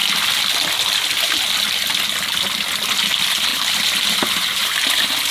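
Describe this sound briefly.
Water running and trickling steadily, with scattered light knocks and clicks over it.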